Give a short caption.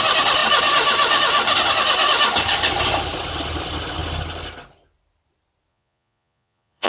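Classic Mini's A-series four-cylinder engine being started in two attempts.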